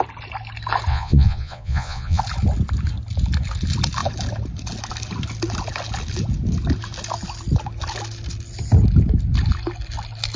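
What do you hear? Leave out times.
Wind rumbling on a phone microphone, with light splashing as a hooked fish thrashes at the water's surface beside the boat and a few short knocks.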